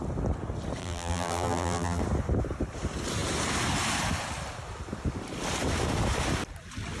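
Wind buffeting the microphone in gusts over lake waves washing onto the shore, with a brief lull about six and a half seconds in.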